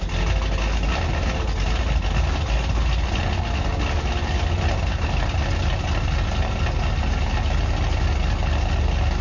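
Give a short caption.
Chevrolet Camaro's engine idling steadily, heard from behind near the exhaust.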